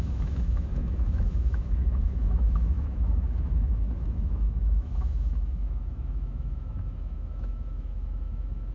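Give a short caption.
Car cabin noise while driving slowly over gravel.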